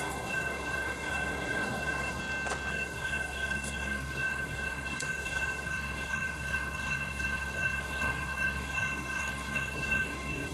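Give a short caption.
A grade-crossing warning bell sounds as one steady high ringing tone over the low, steady rumble of a slowly approaching diesel freight locomotive.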